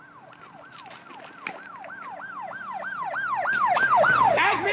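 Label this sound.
siren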